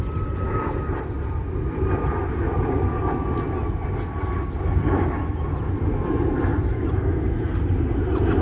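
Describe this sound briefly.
A steady engine drone whose pitch falls slowly, with scattered light rustles and ticks over it.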